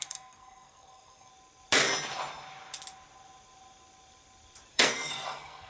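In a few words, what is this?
revolver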